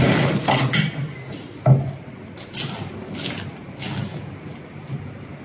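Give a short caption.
HighTex FIBC911-400H computerized pattern sewing machine running, stitching a lifting loop through the big-bag fabric with a steady, loud mechanical drone.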